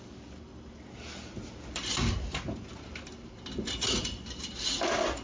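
A few brief scraping, rattling handling sounds as string and a steel fish tape are worked through a hollow roll cage tube, the loudest about two seconds in with a dull knock.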